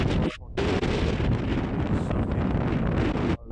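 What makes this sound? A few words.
wind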